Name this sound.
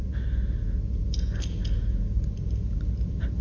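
pistol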